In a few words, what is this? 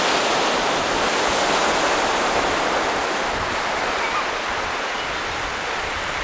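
surf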